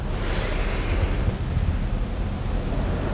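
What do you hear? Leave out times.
Steady low hum in a quiet room.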